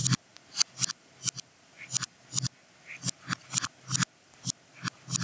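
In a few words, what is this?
LEGO bricks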